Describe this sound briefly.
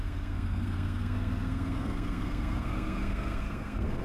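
Motorcycle engine running steadily as the bike rides along, heard from on board with the engine's hum close to the microphone.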